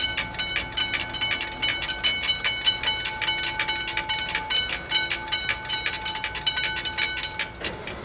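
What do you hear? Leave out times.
Ferrovie del Sud Est ATR 220 diesel railcar passing over the level crossing.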